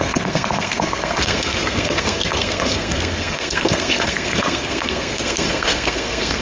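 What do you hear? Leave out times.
Puppies lapping and chewing food from a bamboo trough: a run of irregular small wet clicks and smacks, with a few sharper clicks standing out, over a steady high-pitched whine.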